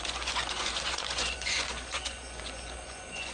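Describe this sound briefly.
Plastic handling: the plastic power-bank case and its clear plastic bag crinkle and rustle.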